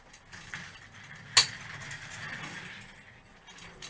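Handling and movement noise with a low rumble, and one sharp knock about one and a half seconds in.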